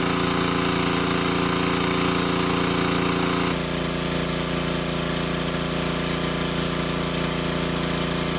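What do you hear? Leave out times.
Engine-driven water pump running steadily at a constant speed.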